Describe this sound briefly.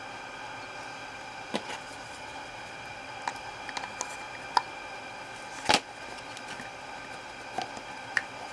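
Scattered small clicks and knocks of airsoft rifle parts being handled as a WE G39 trigger box is fitted into its lower receiver, over a steady background hiss.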